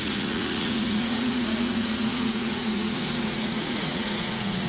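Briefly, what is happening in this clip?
A John Deere pulling tractor's diesel engine running flat out under load as it drags a weight-transfer sled, a loud, steady drone that holds its pitch throughout.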